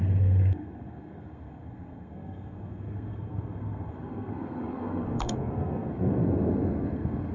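Outdoor background rumble, likely vehicle or traffic noise. A loud low hum cuts off abruptly about half a second in, a single sharp click comes about five seconds in, and the rumble swells shortly after.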